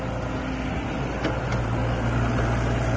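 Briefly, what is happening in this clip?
Sany SY55C mini excavator's diesel engine running under hydraulic load while digging and dumping soil, its note rising and falling with the work.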